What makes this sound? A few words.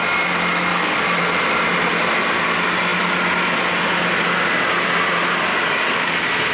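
diesel train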